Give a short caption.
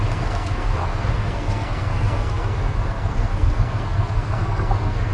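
Steady rush of running stream water, with a few sharp clicks.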